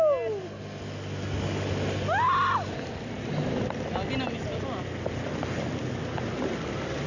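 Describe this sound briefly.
Honda Click 125 scooter's single-cylinder engine running while riding, with road and wind noise.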